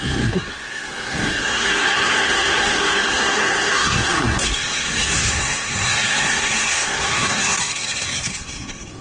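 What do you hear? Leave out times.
Zipline trolley running down a steel cable, with wind rushing over the microphone: a steady whirring rush with a faint whine that slowly drops in pitch.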